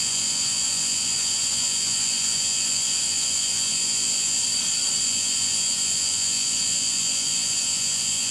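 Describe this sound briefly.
Steady, high-pitched insect chorus that holds at one level throughout, with a faint low hum beneath it.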